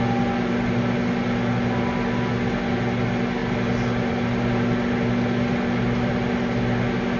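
Kitchen appliance running with a steady, low electrical hum.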